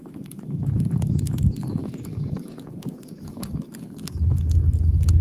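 Wood fire crackling in a small folding grill, with sharp irregular pops and snaps. A low rumble joins about four seconds in.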